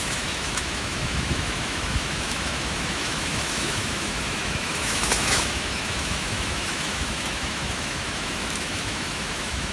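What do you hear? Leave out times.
Steady, rain-like hiss of forest ambience, with brief rustles of leaves and branches now and then and a louder rustle late on.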